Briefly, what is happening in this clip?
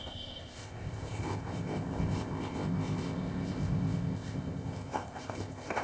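A stone roller (nora) is rubbed and rolled over a flat shil grinding stone, crushing dry-roasted cumin seeds and cardamom. It makes a grinding rasp with scattered sharp clicks of stone on stone and seed.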